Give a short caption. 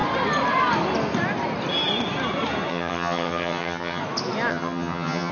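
Echoing hall ambience of a volleyball match: many voices talking and calling out.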